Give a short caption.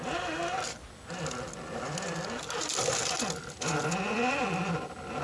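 Electric motor and geared drivetrain of an Axial UMG10 RC rock crawler whining in short start-stop bursts as it climbs boulders, the pitch rising and falling with the throttle, with clicks between the bursts.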